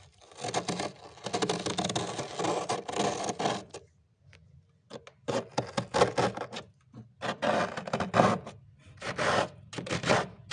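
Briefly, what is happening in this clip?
A metal spoon scraping thick frost off the inside of a freezer, in many short, irregular strokes with brief pauses and a few longer passes.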